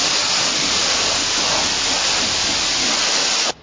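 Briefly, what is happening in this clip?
High-pressure car-wash wand spraying water onto a car's door panel, a steady hiss.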